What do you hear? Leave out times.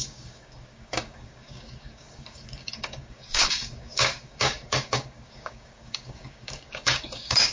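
Irregular sharp clicks, snaps and clatters as a computer motherboard is handled and a small aluminium heatsink is worked off it, its plastic fasteners being cut away.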